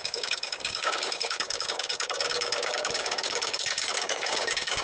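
Hand-pumped hydraulic jack of a shop engine hoist being worked to lift a truck's half-ton front axle, heard as a fast, even run of light mechanical clicks.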